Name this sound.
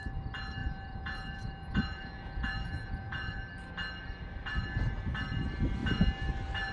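train bell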